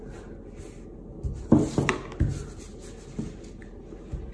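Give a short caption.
Small clicks, taps and rubbing of a spoon in a plastic bowl and fingers pressing olive pieces onto focaccia dough on baking paper.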